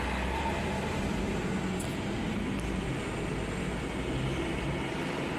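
Steady road and engine noise inside a Daihatsu Terios's cabin as it drives along a toll road, with a low hum under a constant rush.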